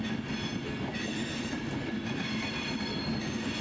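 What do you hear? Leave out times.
Avanti West Coast Class 390 Pendolino electric train running steadily through the station over a crossover, its wheels clicking over the points, with brief high wheel squeals coming and going.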